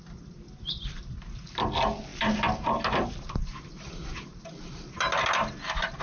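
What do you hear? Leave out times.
Intermittent clicks, knocks and scrapes of hand work on a tractor headlamp. A new lamp unit is being seated in the front grille, and its plastic beam adjusters are turned with a screwdriver and by hand, with a few sharper knocks along the way.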